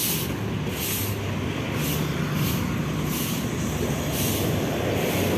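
Road traffic passing on a city street: cars and motorcycles driving by, with a steady engine hum and a hiss that swells and fades about once a second.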